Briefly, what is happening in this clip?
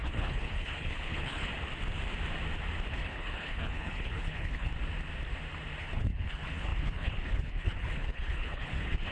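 Wind blowing hard across the microphone: a steady, heavy rumbling noise with a few brief knocks.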